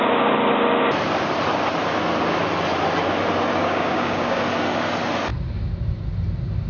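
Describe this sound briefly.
Diesel engines of heavy construction machinery (excavators, a motor grader) running across a string of short clips that change abruptly.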